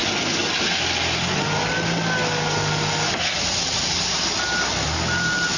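Komatsu compact wheel loader working in gravel: the engine runs under load as the bucket pushes into the pile, with a loud rattling hiss of stones. About four and a half seconds in, its reversing alarm starts beeping, three short beeps.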